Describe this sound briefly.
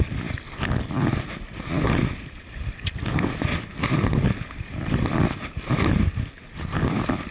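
Sea kayak being paddled through choppy water.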